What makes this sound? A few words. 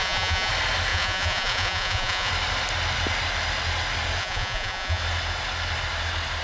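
snowmobile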